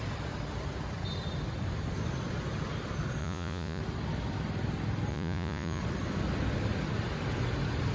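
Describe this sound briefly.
Steady rumble of city street traffic, with jeepneys, cars and motorcycles running past.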